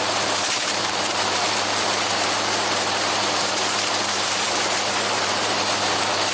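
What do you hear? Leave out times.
Gyroplane in cruise flight: a loud, steady drone of the engine and pusher propeller under a constant rush of wind from the airflow.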